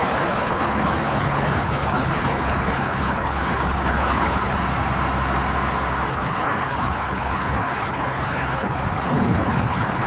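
Steady outdoor background noise with a low engine hum underneath, the hum fading out near the end as a louder low rumble sets in.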